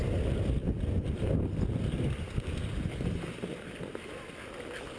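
Wind buffeting the microphone of a head-mounted GoPro Hero HD as the skater glides, a heavy low rumble that eases off about three and a half seconds in.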